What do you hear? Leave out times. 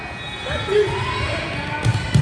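A basketball is dribbled on a hardwood gym floor, with its thuds ringing in a large hall. Voices shout across the court, and a few short high squeaks come through.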